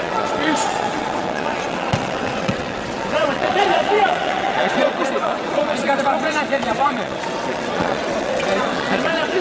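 Several voices calling and shouting over one another around a kickboxing bout, with a couple of dull thuds a little over one and a half seconds in.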